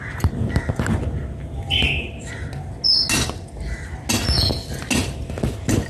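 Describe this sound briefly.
Sharp clicks and knocks at irregular intervals, about eight of them.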